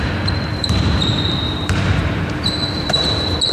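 Basketball bouncing on a hardwood court, several thuds at uneven intervals, with a steady high-pitched tone in the background.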